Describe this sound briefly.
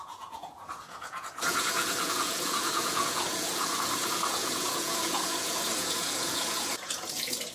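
Teeth being brushed at a bathroom sink.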